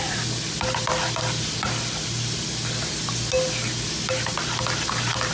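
A utensil stirring sauce in a bowl, clinking against the sides in sharp, irregular taps that ring briefly; the taps come quicker in the second half.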